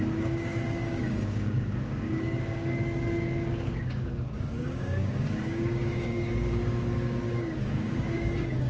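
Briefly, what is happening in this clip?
Wheel loader's diesel engine running hard as heard from the cab, its note shifting up and down with the work.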